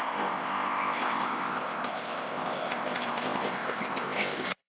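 Diesel engine of a semi-truck tractor running loud as it drives past, a dense steady noise that cuts off suddenly near the end.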